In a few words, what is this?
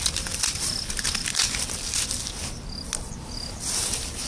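straw mulch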